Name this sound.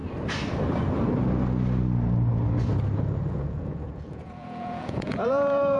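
vehicle engine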